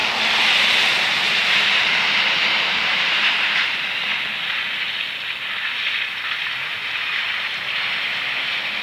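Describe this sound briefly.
Road traffic passing on a wet road.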